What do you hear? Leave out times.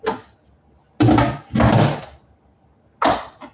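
Clunks and clatter of cookware as a stovetop kettle is set down on the counter and a see-through lid is put on a pan of greens. There are about seven knocks.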